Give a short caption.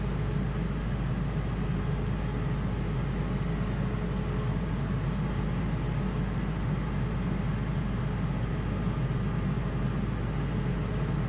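Tractor engine running steadily, heard from inside the cab.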